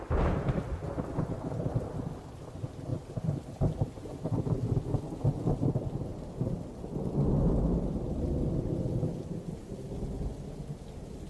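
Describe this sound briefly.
Thunderstorm: rain falling under long, rolling rumbles of thunder.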